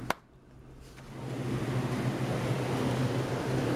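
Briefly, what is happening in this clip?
Steady mechanical hum of commercial reach-in freezer cases, their fans and refrigeration running.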